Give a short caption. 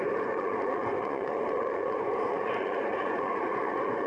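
Garden-scale model Shay locomotive running steadily, its drive and wheels rolling on the track just under the microphone: an even, unbroken mechanical running noise.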